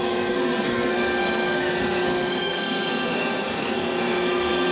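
Panel saw blade cutting through a sheet of half-inch pre-finished birch plywood: a steady whine with the rasp of the cut, at an even level.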